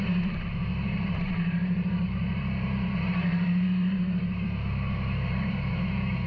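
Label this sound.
motorcycle engine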